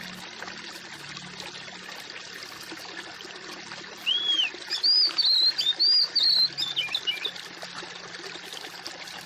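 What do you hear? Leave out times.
Birds chirping over a steady trickle of running water.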